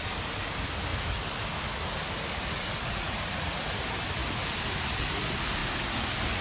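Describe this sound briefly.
Tall waterfall pouring over a rock overhang.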